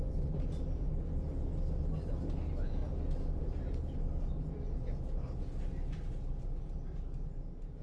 Bad Vilbel, Germany - Urban Train in the Frankfurt area
Frankfurt, Bad Vilbel Sud
Train arrival outside sound, entering the train and departing within the train.
Recorded with Zoom H6, Zoom Shotgun SGH-6 with wind muffler.